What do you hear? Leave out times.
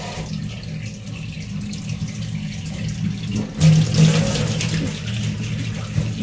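Tap water running and splashing into a stainless steel sink while a steel wool scrubber is rinsed and rubbed under the stream.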